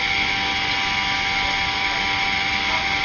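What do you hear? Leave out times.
Steady electrical hum with several constant whining tones inside a B-29 Superfortress's crew compartment, engines not running, with a few light clicks and taps scattered through.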